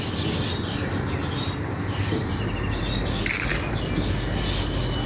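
Birds chirping in the background over a steady outdoor hiss, with a brief, louder sharp noise about three and a half seconds in.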